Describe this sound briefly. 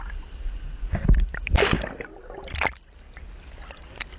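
Seawater sloshing and splashing around a camera's housing as it is dipped at the surface and into the water.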